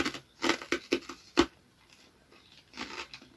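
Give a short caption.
Crunchy home-fried bread croutons being chewed close to the microphone.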